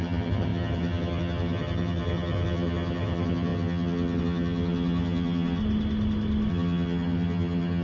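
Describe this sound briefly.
Scania K270UB city bus's diesel engine, heard inside the passenger cabin, running steadily with a loud exhaust that sounds like a Lanz Bulldog tractor. The owner suspects a leaking exhaust manifold or bad valves.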